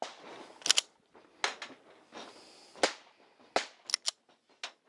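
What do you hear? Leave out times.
Semi-automatic pistol firing outdoors, sharp cracks each with a short echo.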